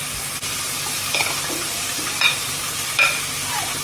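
Oil sizzling steadily in a frying pan as saltfish fritter batter is spooned in. Over it come three sharp, ringing clinks of a metal spoon against a ceramic mixing bowl, about a second apart, the last the loudest.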